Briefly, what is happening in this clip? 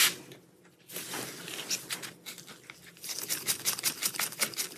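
Small Torx T6 screwdriver working the tiny screws out of a laptop's bottom panel: light clicking and scraping of the driver in the screw heads, with rustling and scuffing as gloved hands shift the laptop about on a foam pad.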